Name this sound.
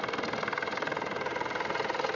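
helicopter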